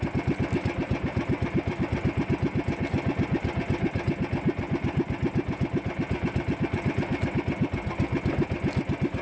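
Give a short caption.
Outrigger fishing boat's engine chugging slowly in even pulses.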